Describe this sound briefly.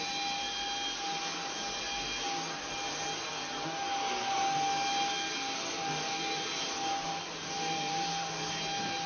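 Cordless stick vacuum cleaner running steadily, its motor giving a constant whine over an airy rush as it is moved across the floor.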